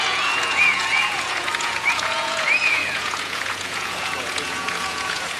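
Race spectators shouting and clapping, with several short, high-pitched yells that rise and fall in the first half over a steady noise of the crowd.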